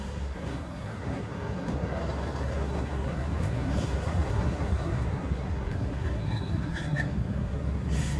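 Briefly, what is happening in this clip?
English Electric Class 37 diesel-electric locomotive's V12 diesel engine running as the loco approaches slowly, its low rumble growing steadily louder as it draws close. A few short high squeals and hisses sound over it.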